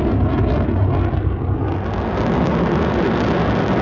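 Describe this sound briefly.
Lockheed Martin F-35A Lightning II's single Pratt & Whitney F135 turbofan, loud jet noise as the fighter flies past and manoeuvres overhead.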